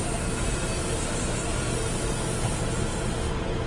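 Fiber laser marking hatched numbers into a metal plate: a steady hiss over a low machine hum. The hiss stops about three and a half seconds in.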